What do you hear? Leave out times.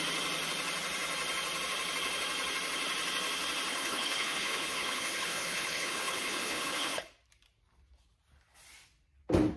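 Cheap cordless drill with a 90-degree attachment spinning a foam polishing pad against a plastic headlight lens, running steadily.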